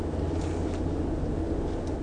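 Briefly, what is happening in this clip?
Three sharp clicks of a computer mouse and keyboard while code is being selected and cut.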